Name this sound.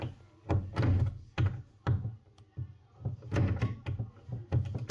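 cordless drill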